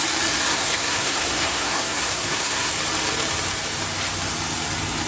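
Vinegar sizzling in a hot stainless steel saucepan as ketchup is poured into it: a steady hiss.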